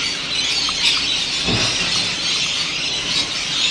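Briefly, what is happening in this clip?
Dense, continuous chorus of high-pitched bird chatter and squeals.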